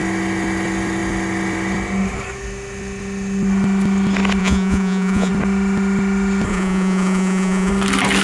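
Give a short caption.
A 100-ton hydraulic press's pump motor hums steadily, with scattered cracks and snaps from vegetables giving way under the ram.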